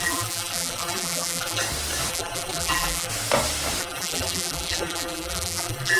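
Peppers, garlic and tomato paste sizzling in a pot while a wooden spoon stirs them. The spoon knocks against the pot about six times, each knock ringing briefly; the sharpest comes about three and a half seconds in and another just before the end.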